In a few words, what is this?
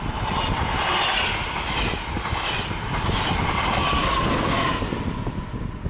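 high-speed train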